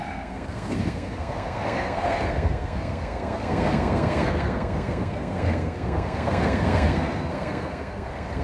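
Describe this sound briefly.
Express train's locomotive horn sounding one long shrill blast.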